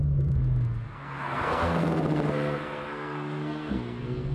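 Alpine A110 Légende GT's turbocharged four-cylinder, with a downpipe, sport catalyst and stage 2 remap, running at steady revs. About a second in, a rush of noise swells and fades. The engine note then rises a little, dips briefly near the end, and the steady engine drone returns.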